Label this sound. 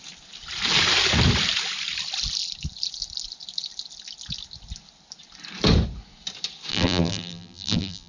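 feed bunk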